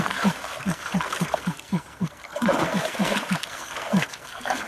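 A rapid series of short, low calls, each dropping in pitch, about three a second, from an animal. They sound over water trickling and splashing around the legs of someone wading in the shallow river.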